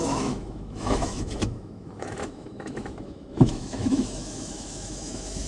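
Electric motor of a 2005 Mercedes-Benz E-Class rear-window sunshade running, stopping and starting again, with a sharp click about three and a half seconds in.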